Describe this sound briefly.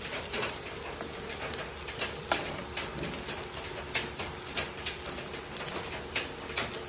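Fried rice and shredded cabbage sizzling in an aluminium pan as a spatula stirs and tosses it, scraping and knocking against the pan many times.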